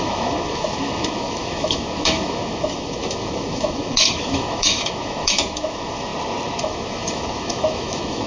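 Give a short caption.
Porcupine quills being stirred by hand in dye in an enamel saucepan, with sharp clicks against the pot.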